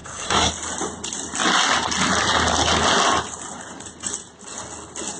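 Clear plastic packaging crinkling and rustling in quick, irregular crackles as a BiPAP mask's headgear is handled and pulled out of its bag.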